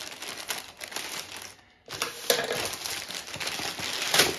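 Package wrapping being opened by hand: crinkling and rustling, with a brief pause about two seconds in and a sharper, louder crackle near the end.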